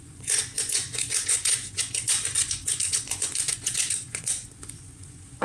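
Hot fat crackling and popping in a frying pan under an egg-and-cheese toast: a quick run of sharp pops for about four seconds, then one brief sound falling in pitch near the end.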